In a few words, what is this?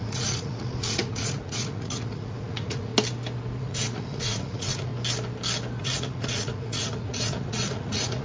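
ratchet wrench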